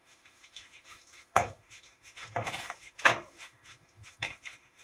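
A spoon stirring a chili-flake seasoning paste in a stainless steel mixing bowl: scattered scrapes and clinks of the spoon against the steel, the sharpest about one and a half and three seconds in.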